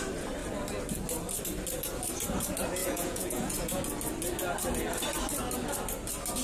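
A knife being drawn rapidly back and forth along a steel honing rod, a quick run of sharp metallic strokes. It starts about a second in and stops about a second before the end.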